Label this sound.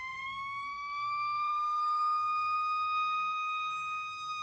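fire engine siren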